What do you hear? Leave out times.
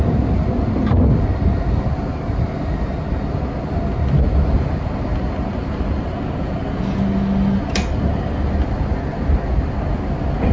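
Joshin Electric Railway electric train running along the line, heard from the front of the train: a steady low rumble of wheels on rail, with scattered light clicks and a few sharp knocks.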